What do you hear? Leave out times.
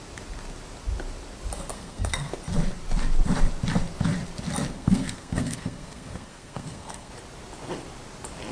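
Silicone spatula pressing thick egg-yolk custard through a fine-mesh metal sieve over a glass bowl.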